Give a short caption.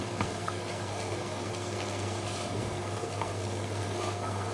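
Cold cooked rice sizzling gently in a hot, lightly oiled nonstick pan as wooden chopsticks stir and break it up, with light scraping and scattered taps against the pan: the rice being stir-fried to reheat it. A steady low hum runs underneath.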